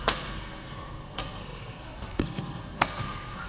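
Badminton rally: rackets striking the shuttlecock with sharp cracks, four in all, about a second apart, one of them with a duller thud under it.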